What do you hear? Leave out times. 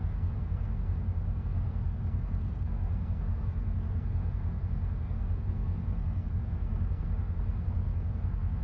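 A large engine running steadily at idle.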